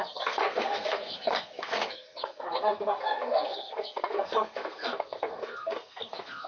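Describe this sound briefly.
A flock of domestic hens and a rooster clucking steadily as they feed at a trough, with scattered sharp taps.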